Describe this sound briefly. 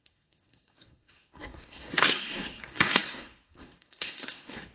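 Hands squeezing and kneading a large lump of glossy slime: sticky squishing with rapid little clicks and pops from air pockets.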